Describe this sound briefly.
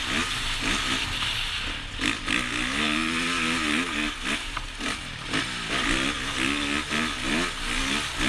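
Honda CRF450 motocross bike's single-cylinder four-stroke engine, heard from a helmet camera while riding.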